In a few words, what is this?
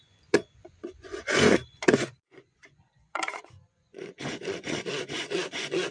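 saw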